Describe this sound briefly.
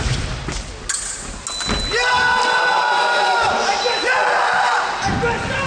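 Several sharp thuds in a large sports hall.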